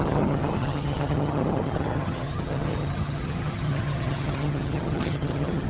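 Loud, steady wind noise buffeting a GoPro's microphone during a fast ski descent, mixed with the rush of skis running over snow; it starts suddenly at the cut.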